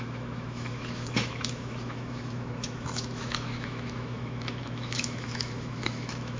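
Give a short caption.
Close-miked eating: crunchy bites and chewing, with frequent short sharp cracks scattered irregularly.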